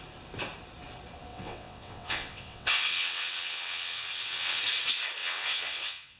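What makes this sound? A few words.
air blowgun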